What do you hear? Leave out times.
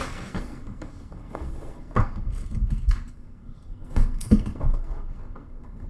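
Hands unwrapping and opening a sealed hockey trading-card box: plastic wrap crinkling, the cardboard box and its contents being handled, with scattered small clicks and taps.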